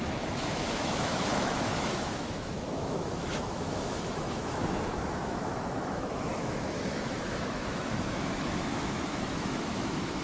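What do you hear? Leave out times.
Sea surf breaking and washing up the shore.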